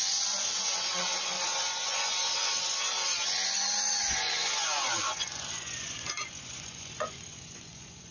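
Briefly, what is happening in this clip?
Angle grinder with an abrasive disc grinding the steel edge of a hand-forged axe head.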